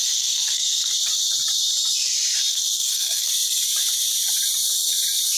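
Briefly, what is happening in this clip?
Steady, dense high-pitched chorus of tropical forest insects, with faint light clicks underneath.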